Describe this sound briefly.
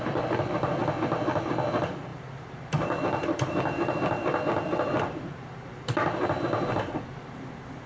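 Invacare hospital bed drive motor, a geared electric motor worked from its hand pendant, running in three spells, each starting with a sharp click.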